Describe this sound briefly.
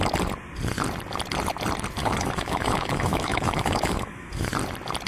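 A drink sucked up through a plastic straw from a plastic cup.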